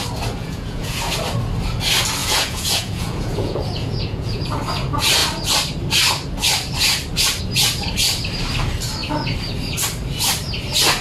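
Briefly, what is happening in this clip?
Clothes being scrubbed by hand in a basin.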